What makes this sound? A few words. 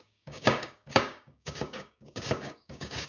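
knife chopping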